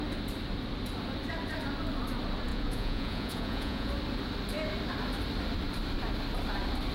塘岐村, Beigan Township - In the street
In the street, Small village